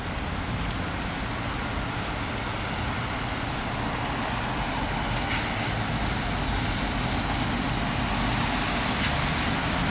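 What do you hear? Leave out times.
Steady hiss of sleet and rain falling on the street, trees and balconies, with a low rumble underneath.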